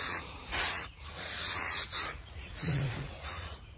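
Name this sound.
spray bottle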